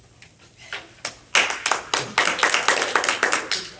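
Brief hand clapping from a small audience, starting about a second in as a run of quick, sharp claps and stopping just before the end.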